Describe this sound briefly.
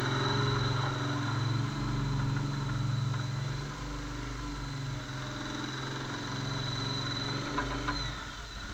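Avant 218 compact loader's engine running steadily, with a thin high whine over it.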